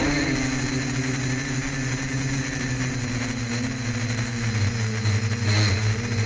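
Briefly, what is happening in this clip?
Tricopter's electric motors and propellers buzzing in flight, heard close from the onboard camera. The pitch shifts up and down several times as the throttle changes.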